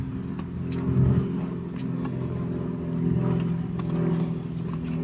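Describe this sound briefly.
An engine running steadily, with scattered sharp clicks over it.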